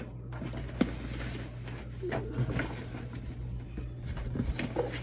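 A hand rummaging through a box of paper slips and cards: irregular rustling and crinkling paper with scattered light clicks and taps.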